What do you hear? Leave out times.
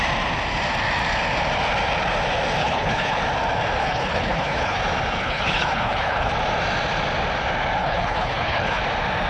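Airbus A330-343's Rolls-Royce Trent 700 turbofans spooling up for takeoff.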